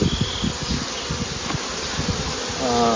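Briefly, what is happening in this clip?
Honeybees buzzing around an open hive, a steady hum.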